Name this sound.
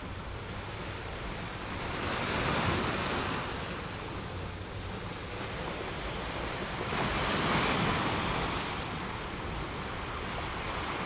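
noise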